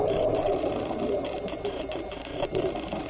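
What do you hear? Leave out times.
Scuba regulator underwater.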